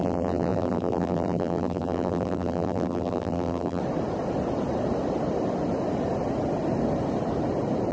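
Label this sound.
surf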